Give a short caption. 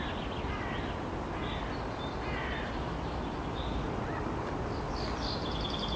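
Outdoor ambience fading up from silence: a steady background noise bed with songbirds chirping and trilling in quick runs of high notes throughout.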